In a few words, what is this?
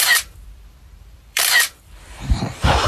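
camera shutter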